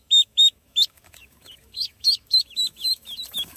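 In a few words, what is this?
duckling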